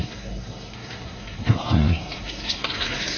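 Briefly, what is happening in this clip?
A pause in a live mosque recitation recording: faint scattered voices and stirrings of the listeners over a steady low hum.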